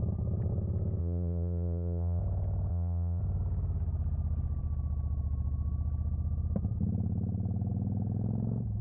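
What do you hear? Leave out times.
Motorcycle engine running on the move. Its pitch repeatedly falls and climbs as the throttle is rolled off and opened, with several sudden jumps in pitch at gear changes.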